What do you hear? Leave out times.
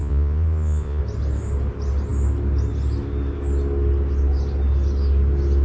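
Honeybees buzzing around an opened hive, a steady low hum with wavering tones, while small birds chirp over and over.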